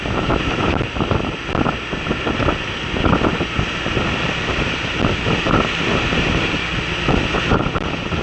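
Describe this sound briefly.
Wind rushing and buffeting on the microphone of a camera mounted on a moving scooter, with many irregular gusty thumps, over the steady running noise of the ride.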